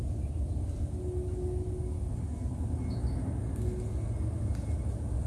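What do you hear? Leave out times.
Steady low outdoor rumble at an even level, with a faint, thin high-pitched whine above it.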